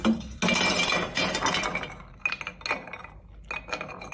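Ice cubes dropped by hand into a glass pitcher, clinking against the glass and each other: three sharp clinks in the first second and a half, then a run of lighter clinks.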